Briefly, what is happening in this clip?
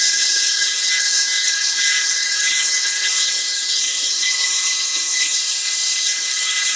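Corded electric grooming clippers running with a steady hum while cutting a Welsh terrier's coat.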